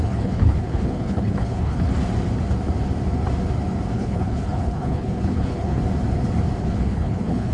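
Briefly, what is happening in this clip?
Airbus A330-200's Pratt & Whitney PW4000 turbofans at low taxi thrust, heard inside the cabin.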